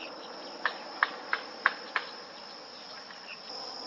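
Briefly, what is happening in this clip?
Insects trilling steadily at a high pitch.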